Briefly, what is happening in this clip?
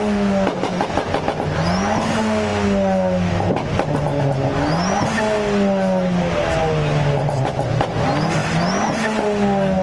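Ford Focus RS's turbocharged four-cylinder engine being revved repeatedly as the car rolls slowly.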